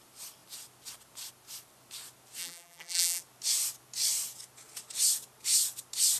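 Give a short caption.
Fingernails sanded with the 180-grit side of a 100/180 sponge nail file.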